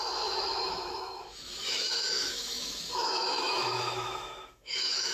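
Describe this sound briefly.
A man's deep, forceful breaths during Wim Hof power breathing, in and out by mouth in an even rhythm.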